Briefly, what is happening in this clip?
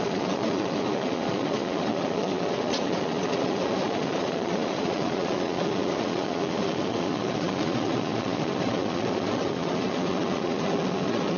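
Vehicle driving on a gravel road: a steady rumble of tyres on loose gravel with engine noise, and a few sharp ticks scattered through it.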